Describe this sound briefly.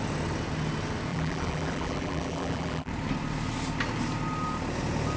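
Steady low heavy-machine engine rumble with a warning beeper.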